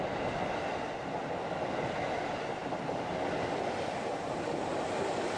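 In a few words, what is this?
train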